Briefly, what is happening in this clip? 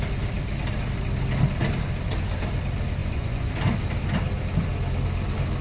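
Diesel engine of a JCB tracked excavator running steadily as it digs.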